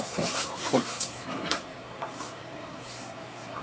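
A computer keyboard being handled and shifted on a desk: a scatter of light knocks and rustles, most of them in the first two seconds, with a faint steady hum under them.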